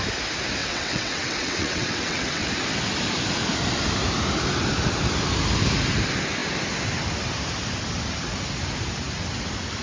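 Waterfall rushing: a steady wash of falling water that swells a little around the middle.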